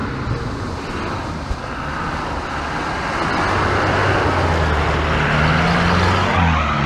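Off-road SUV driving through deep mud on a forest track, engine working hard and wheels churning and spraying mud and water. It grows louder as it approaches and passes close by, and the engine pitch shifts near the end.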